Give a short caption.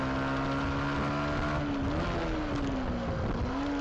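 Yamaha YZF R125's 125 cc single-cylinder four-stroke engine running hard at high revs, with small steps in pitch at gear changes.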